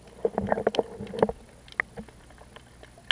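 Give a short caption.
Muffled water sounds picked up underwater through a waterproof camera housing: irregular swishes and surges of water stirred by swimmers' hands and bodies, with scattered sharp clicks.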